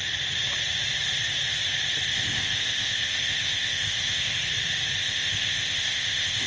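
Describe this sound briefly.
Steady chorus of insects, a continuous high-pitched drone that holds at one level throughout.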